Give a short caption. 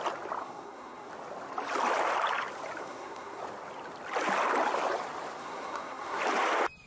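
Water sloshing in three swelling surges.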